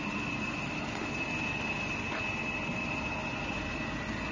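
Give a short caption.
Conveyor tunnel automatic car wash machinery running: a steady mechanical hum with a high, even whine, and a few light knocks.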